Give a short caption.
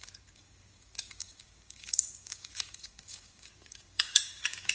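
Sharp plastic clicks and crackles as a lollipop-shaped plastic slime container is opened.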